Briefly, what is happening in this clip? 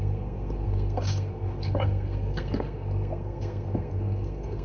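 Close-up eating sounds: biting, chewing and sucking on a piece of chicken adobo held in the fingers, with wet smacks and scattered sharp clicks. A steady low hum runs underneath.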